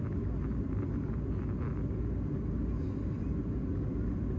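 Airliner cabin noise in flight: a steady, loud, low rumble of engines and rushing air.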